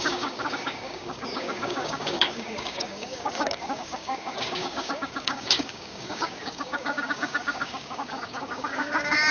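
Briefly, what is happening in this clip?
Farmyard fowl, ducks and chickens among them, calling over and over.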